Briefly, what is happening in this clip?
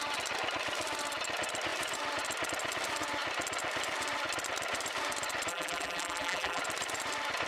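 Buzacott 2 HP single-cylinder stationary engine running steadily at about 450 RPM, a fast even clatter, as it drives an Ajax sludge pump through cast iron gears. Water gushes from the pump outlet.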